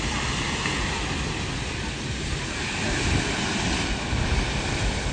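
Small waves breaking and washing up on a sandy shore, a little louder about halfway through, with wind rumbling on the microphone.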